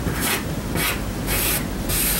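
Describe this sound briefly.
Graphite pencil sketching on paper.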